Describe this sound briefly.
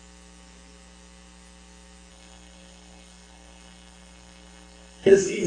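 Steady electrical mains hum, a low buzz with a stack of evenly spaced overtones, carried on the room's microphone and sound system between speakers.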